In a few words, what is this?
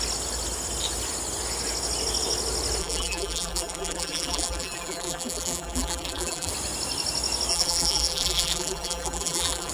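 insects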